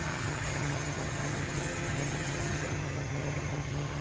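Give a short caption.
John Deere 1026R compact tractor's three-cylinder diesel running steadily while it moves snow with its front loader.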